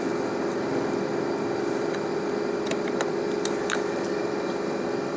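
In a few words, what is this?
camera lens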